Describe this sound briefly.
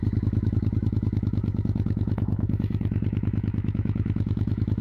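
Triumph Bonneville T120 parallel-twin engine, just started, running through a handmade Scrambler 900-style twin upswept exhaust with fibreglass-packed silencers and heat-wrapped headers.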